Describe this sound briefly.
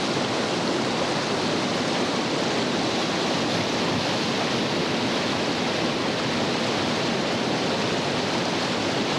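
Whitewater rapids of a creek running at about 1820 cfs, rushing steadily: a dense, even noise with no breaks.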